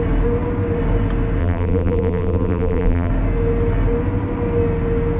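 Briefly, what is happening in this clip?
Valtra 154e tractor's diesel engine running steadily, heard from inside the cab, with a strong steady whine on top as the Kesla 144ND timber crane's hydraulics are worked.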